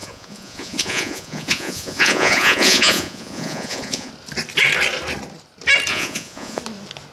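Puppies play-fighting, making rough yaps and growly vocal sounds at each other. The loudest run comes about two to three seconds in, followed by two short sharp outbursts around four and a half and five and a half seconds in.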